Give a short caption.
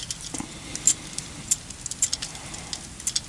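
Irregular light clicks and ticks from a small plastic ice-fishing rod and its reel being handled.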